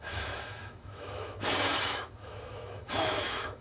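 A person's breaths close to the microphone: three breathy puffs, the middle one the longest and loudest.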